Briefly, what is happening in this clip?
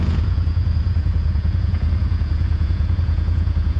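Quad bike (ATV) engine running steadily at a constant low speed, a deep even hum with no revving.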